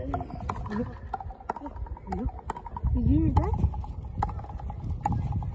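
A man's voice carried at a distance across an open stone-walled ball court, to show how speech travels there without amplification. Scattered sharp cracks are heard among it.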